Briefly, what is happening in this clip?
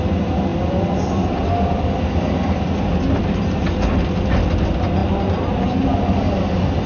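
Caterpillar 320D2 hydraulic excavator heard from the operator's cab: the diesel engine running steadily under load, with a hydraulic whine that rises and falls in pitch as the boom and bucket work the soil.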